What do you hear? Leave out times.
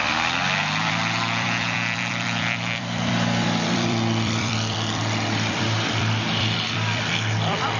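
Light kit airplane's piston engine and propeller running as it taxis on grass.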